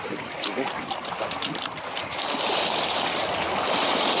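Sea surf washing over shoreline rocks on an incoming tide, swelling into a steady rush from about two seconds in. A few light clicks and taps come before it.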